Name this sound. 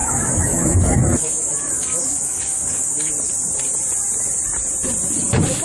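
insects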